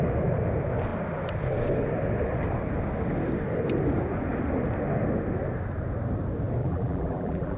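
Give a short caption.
Wind buffeting an action camera's microphone: a loud, steady rush, heaviest in the low range.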